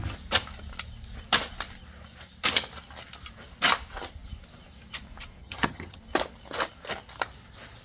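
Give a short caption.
Long-handled spade jabbing into dry, stony soil while digging.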